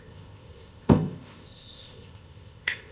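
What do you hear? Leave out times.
A handful of sharp clicks and knocks.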